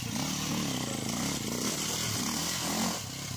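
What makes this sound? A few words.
dirt bike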